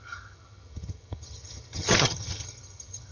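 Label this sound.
footsteps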